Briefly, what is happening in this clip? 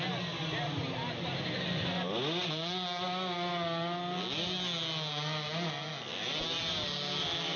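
Several two-stroke underbone race motorcycles buzzing at high revs as they pass, their pitch rising and falling with throttle and gear changes.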